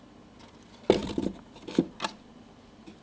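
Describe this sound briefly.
Bamboo steamer baskets being handled and stacked: scattered light wooden knocks and clacks as the tiers are set on one another and on the table, about ten in all, with stretches of softer brushing and scraping between them.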